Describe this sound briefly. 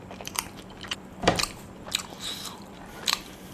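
Close-up chewing and biting of a fried chicken croquette with a crunchy crust.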